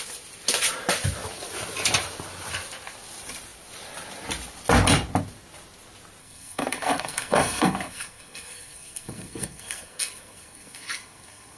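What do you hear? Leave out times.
Handling sounds at LG front-loading washing machines: an irregular run of knocks, clicks and clunks from doors and detergent drawers being moved, with several louder thuds spread through and softer rustling between.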